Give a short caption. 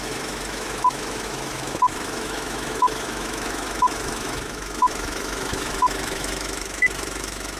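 Film-leader countdown beeps.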